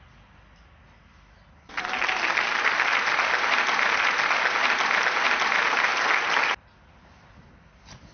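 Applause from a crowd, lasting about five seconds, starting suddenly about one and a half seconds in and cutting off just as suddenly, after near silence.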